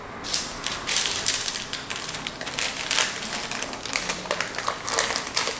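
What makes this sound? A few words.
parchment paper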